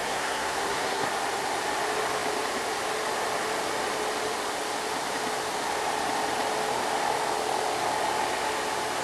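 Heavily loaded light truck's engine pulling steadily through a bend, heard from a distance as a steady drone with a faint whine over a hiss.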